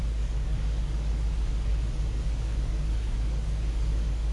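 Ford F800 grain truck's engine running steadily, heard from inside the cab as a low, even rumble.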